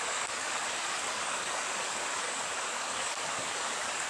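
Creek water running with a steady, even rush. Two faint ticks come through, one about half a second in and one near three and a half seconds.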